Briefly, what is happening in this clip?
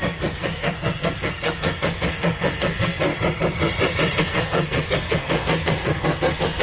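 LSWR T9 4-4-0 steam locomotive.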